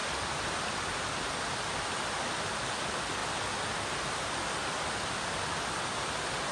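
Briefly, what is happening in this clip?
Mountain stream rushing steadily over rocks, an even wash of water noise.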